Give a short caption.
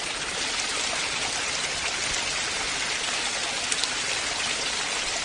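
Steady, even rush of running water swollen by monsoon rain, with no separate splashes or drops standing out.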